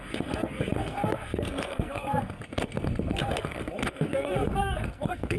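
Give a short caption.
Paintball markers firing in an exchange of fire: sharp pops spread irregularly, often several in quick succession, with players shouting across the field.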